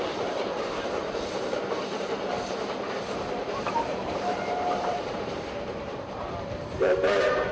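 Steam whistle of a narrow-gauge Shay locomotive blowing a short, loud chord of several tones about three-quarters of the way through, then starting a longer blast near the end. Between the blasts the train rolls along with a steady rumble and clatter.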